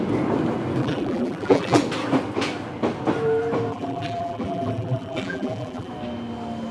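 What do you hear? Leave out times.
Running noise heard inside a Fukuoka City Subway 1000N series car at speed.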